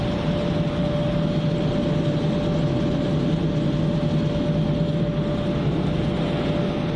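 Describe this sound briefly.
Steady running noise of snack-pellet production machinery (dryer, conveyors and their electric motors), a constant hum with a steady mid-pitched whine over it.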